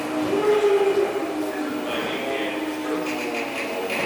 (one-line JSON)
{"title": "Baltic Mill", "date": "2010-06-10 17:30:00", "description": "Installation crews on motorized scissor-lifts", "latitude": "54.97", "longitude": "-1.60", "altitude": "10", "timezone": "Europe/London"}